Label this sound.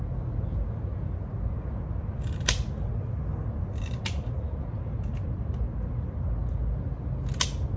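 kitchen utensils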